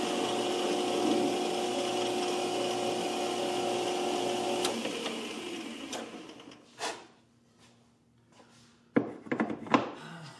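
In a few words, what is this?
lathe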